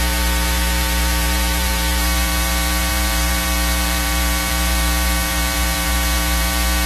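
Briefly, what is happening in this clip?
Steady electrical mains hum, a stack of even overtones over a constant hiss.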